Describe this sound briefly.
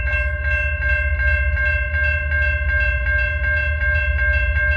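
Railroad grade-crossing warning bell ringing in a rapid, even rhythm as a diesel freight locomotive approaches.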